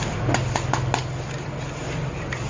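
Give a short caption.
Small hard-plastic toy kitchen pieces clicking and tapping as they are handled and set down, irregular sharp clicks with a few quick runs of three or four, over a low steady background hum.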